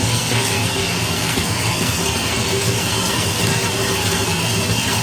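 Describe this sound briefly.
Bathtub filling: a thin stream from a wall-mounted spout pouring steadily into the deep water already in the tub.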